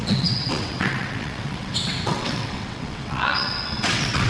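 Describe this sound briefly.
A basketball game on an indoor court: the ball bouncing several times and sneakers squeaking in short high chirps as players move, over a low hum of gym noise.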